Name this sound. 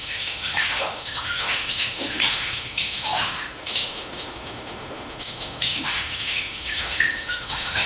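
fart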